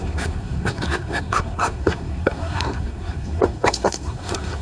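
Hands brushing and scraping dry dirt off a mud-caked portable transistor radio's plastic case and grille: a run of short, scratchy rubbing strokes, with three sharper clicks about three and a half to four seconds in.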